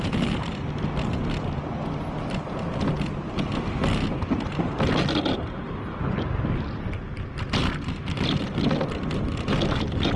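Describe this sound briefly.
Bicycle riding over a brick-paved path, heard from a camera mounted on the bike: a steady rumble of tyres on the pavers with wind on the microphone, and frequent small clicks and knocks as the bike jolts over the bricks.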